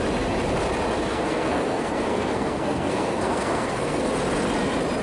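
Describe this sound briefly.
Freight train cars (covered hoppers and boxcars) rolling past close by at steady speed: a loud, continuous rumble and rattle of steel wheels on the rails.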